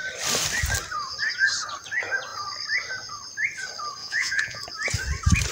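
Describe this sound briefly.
Small birds chirping over and over in quick short notes, over a steady high thin tone.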